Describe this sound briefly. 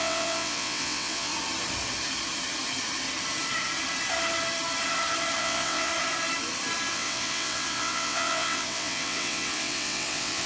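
ATC CNC router with a 9 kW spindle running.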